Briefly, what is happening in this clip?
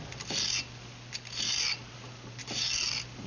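Serrated steel edge of a Gerber pocket knife being honed on the tapered diamond rod of a Smith's Pocket Pal sharpener.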